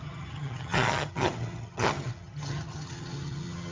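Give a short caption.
Monster truck engine revving hard over and over, its pitch climbing and dropping, with bursts of sharp cracks in between.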